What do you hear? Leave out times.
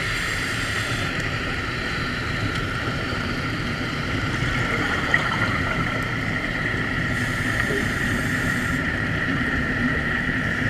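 Steady underwater drone with a hiss, heard through the camera's housing, unchanging throughout, in the manner of distant boat engine noise carried through the water.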